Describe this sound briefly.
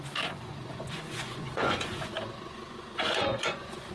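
Boat trailer swivel tongue jack being cranked and swung up into travel position: light metal clicks.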